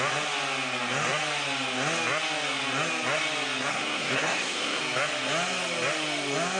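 Several racing engines revved over and over at once, each one's pitch climbing and dropping back about once a second, the revs overlapping into a continuous din.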